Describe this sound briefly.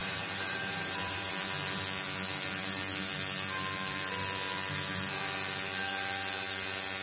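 Home-rebuilt coil tattoo machine with a single needle buzzing steadily while lining lettering into skin.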